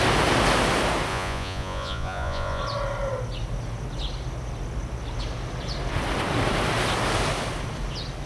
楓港海提, 屏東縣枋山鄉 - In the morning
In the morning next to the fishing port, Chicken crowing, Bird cry, Sound of the waves, Traffic sound
Zoom H2n MS+XY